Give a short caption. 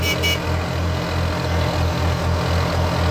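Diesel engines of two tractors, a Swaraj 855 and a John Deere 5039D, running hard under load while pulling against each other in a tug-of-war.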